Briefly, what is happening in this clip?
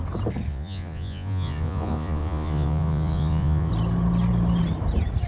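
Small Kubota diesel tractor engine running steadily while plowing a flooded rice paddy, with many short bird chirps over it.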